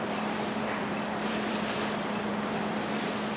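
A steady hum with one constant low tone over an even noise, unchanging throughout.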